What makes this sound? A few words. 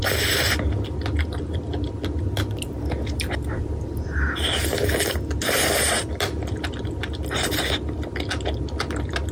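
chewing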